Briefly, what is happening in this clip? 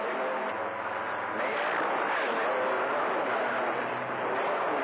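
CB radio receiver hiss on channel 28 skip.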